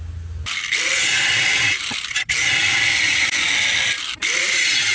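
Corded angle grinder cutting through a steel bar, a loud steady grinding whine that starts about a second in after a low hum and breaks off briefly twice.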